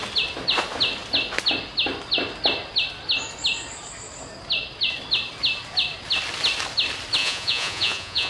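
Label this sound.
animal call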